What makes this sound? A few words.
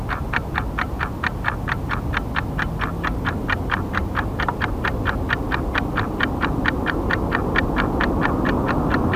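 ticking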